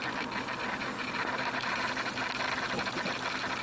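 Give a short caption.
Audi S8's 5.2-litre V10, running cold, heard from inside the cabin.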